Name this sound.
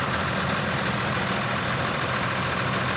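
tractor engine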